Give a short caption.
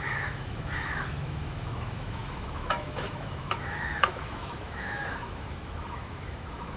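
Crows cawing repeatedly.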